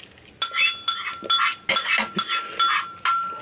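Metal spoon clinking against a dish as food is scooped up. About ten sharp clinks with a brief metallic ring start about half a second in and stop shortly before the end.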